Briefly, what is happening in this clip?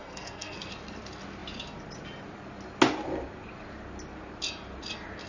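Cooked rice being tipped from a steel bowl into an aluminium pot and spread with a metal spoon.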